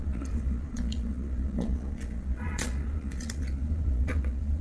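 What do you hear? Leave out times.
Small sharp clicks and taps, about five in all, from tweezers and flex-cable connectors being worked inside an opened Samsung Galaxy A20e, over a low steady room rumble.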